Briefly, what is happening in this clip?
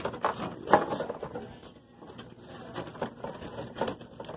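Hard lime scale being broken and scraped out of an ice machine's evaporator water trough by hand: irregular clicking, crunching and scraping of scale chunks against metal.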